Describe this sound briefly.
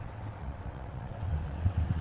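Road traffic crossing the tracks: a small shuttle bus pulling away.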